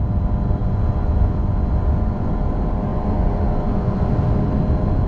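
Kawasaki Ninja ZX-6R's inline-four engine running at steady high revs at speed, its tone held level throughout, under heavy wind noise on the microphone.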